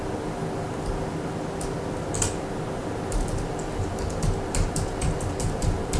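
Computer keyboard being typed on: soft, scattered keystroke clicks, with a quick run of several keys about three to five seconds in.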